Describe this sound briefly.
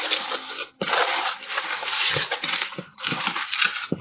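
Handfuls of wet coarse salt scrubbed over a slimy fish in a metal basin: gritty, irregular rasping and wet slapping, with the fish knocking against the basin, as the slime is stripped from its skin.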